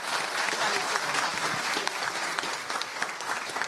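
An audience applauding, a steady patter of many hands clapping that eases off near the end.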